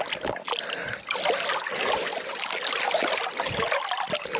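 River water splashing and sloshing around a hand and a large chinook salmon held at the surface in the shallows while it is revived for release.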